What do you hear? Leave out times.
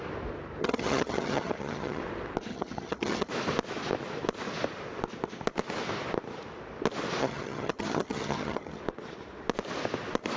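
Fireworks display.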